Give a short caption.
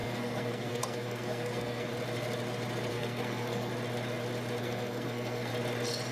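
Two light clicks.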